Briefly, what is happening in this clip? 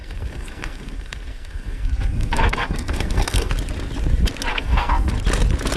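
Ride noise from a Knolly Fugitive mountain bike descending rocky singletrack: tyres rolling over rock and dirt, with the frame and chain rattling and knocking over bumps, under a constant low rumble of wind on the microphone.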